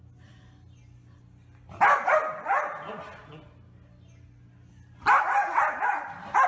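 A corgi barking excitedly in short, high yelps: three about two seconds in, then a fast run of barks from about five seconds in.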